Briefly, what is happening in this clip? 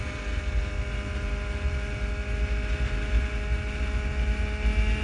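Yamaha XJ6's inline-four engine running at highway speed under heavy wind rumble on the microphone.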